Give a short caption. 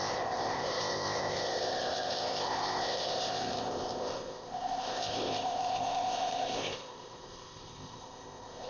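Alpina Star 55DP two-stroke petrol brushcutter running at high revs under load, cutting dry grass.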